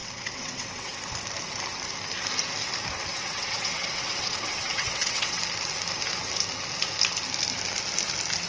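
Spring-roll-wrapped banana-chocolate rolls sizzling in oil in a frying pan, a steady hiss with scattered crackles that grow more frequent toward the end; the oil is at low heat for slow frying.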